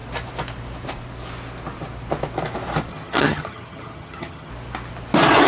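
Box cutter slicing through the packing tape on a cardboard shipping box: scattered small clicks and scrapes, a sharp click about three seconds in, then a long, rough scraping cut near the end.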